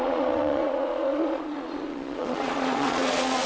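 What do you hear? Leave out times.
BMW M3 race car's four-cylinder engine running hard at high revs.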